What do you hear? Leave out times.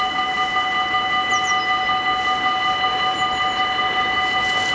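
Dutch level-crossing warning bells ringing without a break, a steady bright ring on several fixed pitches, signalling that a train is approaching and the barriers are down.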